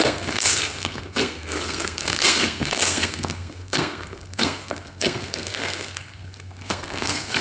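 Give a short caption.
Hands squeezing and kneading a thick pink slime with small coloured beads mixed in. It makes a rapid, irregular run of sharp crackles, pops and squelches as air pockets burst.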